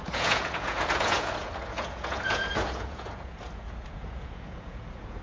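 Metal roller shutter pulled down by hand over a window, its slats rattling as it rolls down for about two and a half seconds, with a short squeal near the end of the run.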